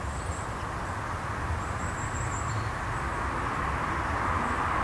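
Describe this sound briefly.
Outdoor mountainside ambience.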